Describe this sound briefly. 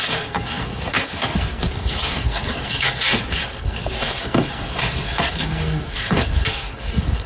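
Perforated metal pizza peel clicking and scraping against the stone floor and steel mouth of a pizza oven as the pizza is turned, in irregular clinks and knocks. Under it, a low rumble of wind on the microphone.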